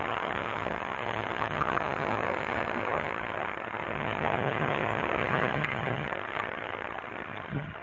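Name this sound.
wind and waves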